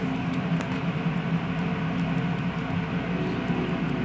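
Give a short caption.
Rotary permanent-makeup tattoo pen humming steadily as its needle works pigment into the skin.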